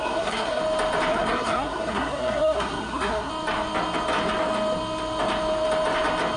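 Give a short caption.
A machine running with a steady motor whine, while brown eggs on its perforated tray knock and rattle against it in frequent irregular clicks.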